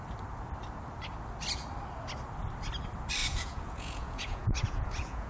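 A flock of wild monk parakeets (Quaker parrots) calling with short, harsh squawks, repeated irregularly. There is a single sharp thump a little before the end.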